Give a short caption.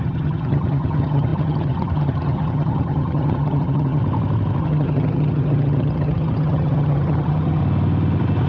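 Harley-Davidson Sportster 48's V-twin running under way, loud and steady.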